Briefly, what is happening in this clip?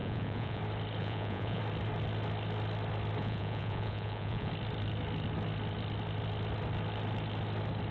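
Farmall tractor engine running steadily while the tractor travels down the road, heard from the seat just behind its upright exhaust stack: an even, unbroken low drone.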